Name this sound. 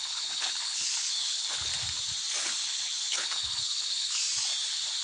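insects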